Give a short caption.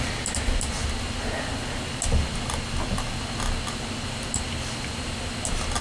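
Sparse clicks from a computer mouse and keyboard, now single, now in small quick clusters, over a faint low hum.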